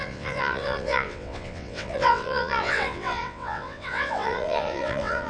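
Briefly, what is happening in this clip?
Children's voices and people talking in the street.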